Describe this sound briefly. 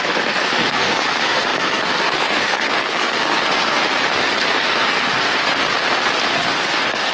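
Heavy rain falling steadily: a dense, even hiss with scattered louder drops.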